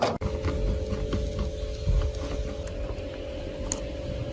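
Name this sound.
laptop parts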